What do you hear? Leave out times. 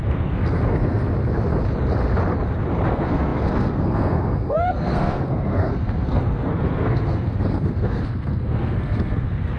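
Loud, steady wind rumble on the microphone of a moving mountain bike, sustained for most of the stretch.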